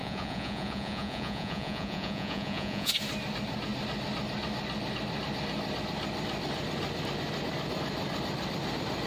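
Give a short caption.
Bangladesh Railway diesel-electric locomotive 6526 (BED-30) running past close by at the head of a passenger train, its engine giving a steady heavy drone.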